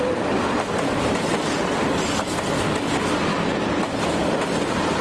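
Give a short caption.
Freight train of covered hopper wagons rolling past at close range: a steady, loud rumble of steel wheels on the rails, with repeated clicking as the wheels cross the rail joints.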